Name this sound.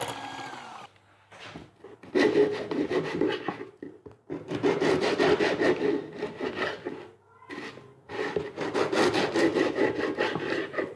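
hand mixer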